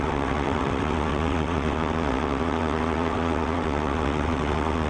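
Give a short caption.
Paramotor engine and propeller running at a steady throttle in flight, heard from the pilot's seat as a constant drone with no change in pitch.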